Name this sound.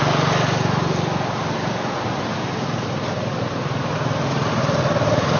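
traffic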